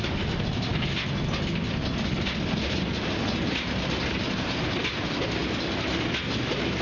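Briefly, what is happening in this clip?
Lely Welger D4006 round baler running on a tractor's PTO, its rollers and chains clattering steadily.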